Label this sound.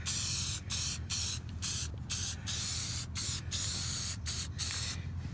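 spray can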